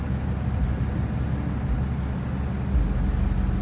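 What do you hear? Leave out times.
Steady low rumble of idling car engines and parking-lot traffic, with a few faint, brief high chirps from small birds.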